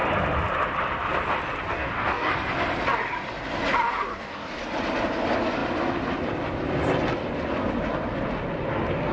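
Jet noise from a formation of BAE Hawk T1 trainers with Adour turbofan engines, passing low overhead. It swells up loud at the start, dips briefly about four seconds in, then comes back up.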